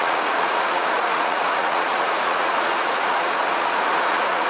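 Steady rushing roar of airflow and jet engines of a tanker aircraft in flight, heard from the boom operator's station during air-to-air refuelling.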